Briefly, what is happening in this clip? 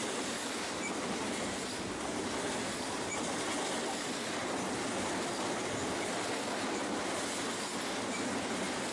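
Double-stack intermodal well cars of a BNSF freight train rolling past close by: steady, loud wheel-on-rail noise with a few clicks.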